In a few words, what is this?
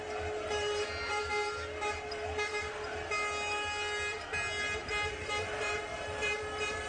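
vehicle horn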